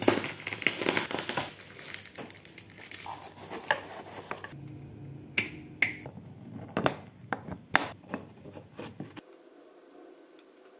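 Plastic parcel wrapping crinkling and crackling as it is slit open with a box cutter, for about five seconds. Then a few sharp metal clicks and clinks, and it goes quieter near the end.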